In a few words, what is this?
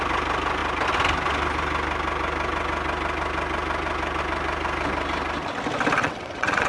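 motor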